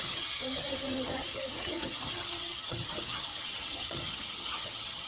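Diced potatoes sizzling as they fry in a steel pot on a gas burner, stirred with a metal spatula that scrapes and taps against the pot a few times.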